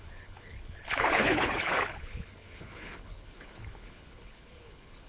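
A small pike splashing at the water's surface as it is lifted out on the line: one loud splash of about a second, and a fainter one shortly after. A low rumble runs underneath.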